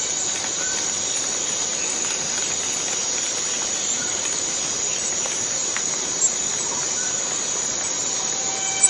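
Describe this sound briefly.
Rainforest cicadas singing in a continuous, steady high-pitched drone, with a few brief sharp clicks scattered through.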